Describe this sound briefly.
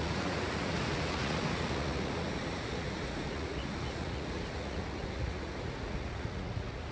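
Pacific Ocean surf.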